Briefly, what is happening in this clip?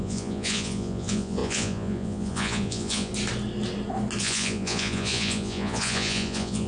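Plastic wrapper of an MRE beef jerky stick crinkling and crackling in irregular bursts as it is picked and torn open by hand.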